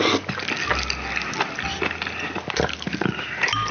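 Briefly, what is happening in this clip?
Close-miked slurping and wet chewing of a spoonful of soft tofu stew (sundubu-jjigae), with many small mouth clicks and smacks.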